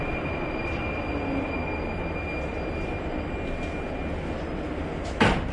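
Metro train running along the track: a steady rumble with a faint high whine that fades away, then a single sharp clank about five seconds in.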